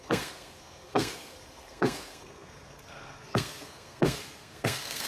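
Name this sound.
knocks and rustling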